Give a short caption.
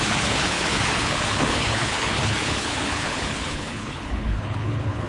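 A steady, loud hiss of rushing air at the revolving-door entrance.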